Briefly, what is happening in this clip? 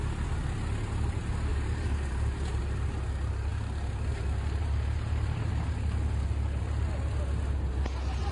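Small tractor's diesel engine running steadily under load as it tows a trailer through deep floodwater, a continuous low rumble.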